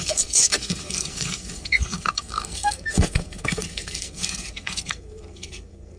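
Indian ringneck parakeets shuffling in a nest box: scratching and rustling on the sawdust bedding with many sharp clicks, a louder scrape about half a second in, and a few short squeaks.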